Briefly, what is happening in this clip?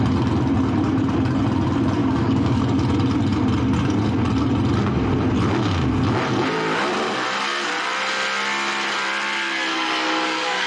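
A Pro Stock Camaro's 500-cubic-inch fuel-injected V8 runs loud and steady.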